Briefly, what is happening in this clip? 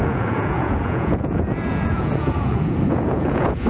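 Wind buffeting the camera's microphone: a loud, steady, rough rumble.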